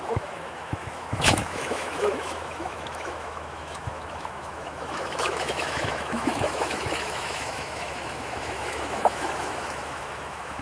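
Small waves washing and lapping against the rocks of a seawall, a steady wash of water, with one sharp click about one and a half seconds in.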